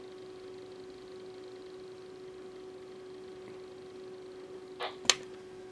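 A faint steady hum at one pitch in a quiet room, with two short clicks about four and a half seconds in, the second one sharp.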